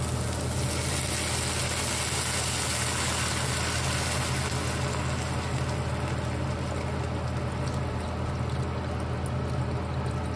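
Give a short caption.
Chicken broth poured in a steady stream into a hot frying pan of browned meat and peppers, splashing and sizzling.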